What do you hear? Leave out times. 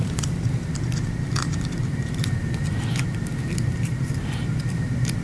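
Light handling noise: small scattered clicks and crinkles as fingers peel and press adhesive glue tabs, over a steady low room hum and a faint steady high tone.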